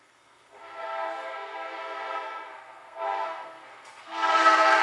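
CSX freight locomotive's multi-chime air horn sounding a chord: a long blast, a short blast, then a louder long blast that is still going at the end.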